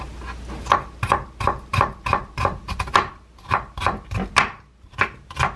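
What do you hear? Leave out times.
Kitchen knife slicing a bar of yellow pickled radish (danmuji) on a wooden cutting board.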